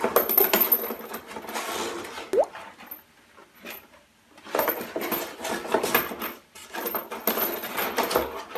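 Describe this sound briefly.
Moen Essie stainless pull-down kitchen faucet and its hoses being handled in a molded pulp packaging tray: three bouts of rustling, scraping and light clinks, with quiet pauses between.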